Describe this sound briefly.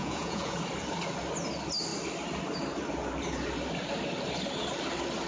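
Soya chunk production-line machinery, the extruder among it, running with a loud, steady mechanical drone.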